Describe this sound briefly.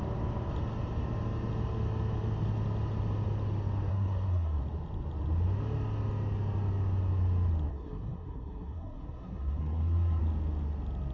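Classic Porsche 911's air-cooled flat-six engine heard from inside the cabin on a track lap.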